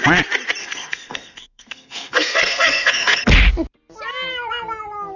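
First, short high-pitched squeals and a loud sudden burst about three and a half seconds in. Then a domestic cat gives one long, drawn-out yowl that slowly falls in pitch, with a low pulsing growl under it: a territorial caterwaul at a rival cat.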